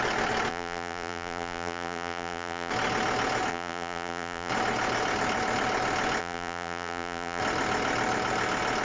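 Farm tractor engine idling steadily, an even mechanical hum with a constant whine running through it.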